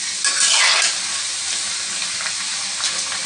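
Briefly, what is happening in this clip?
Piyaju (lentil and onion fritters) sizzling steadily as they deep-fry in hot oil, while a metal spatula turns them in an aluminium karahi.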